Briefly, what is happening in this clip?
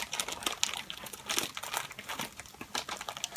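Packaging being crinkled and torn as it is worked open by hand: a run of irregular crackles and rustles.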